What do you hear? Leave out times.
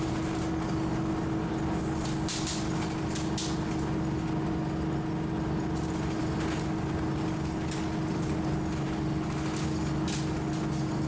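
Detroit Diesel 6V92TA two-stroke V6 diesel of an MCI Classic coach, droning at a steady cruise with road noise, heard from inside the passenger cabin.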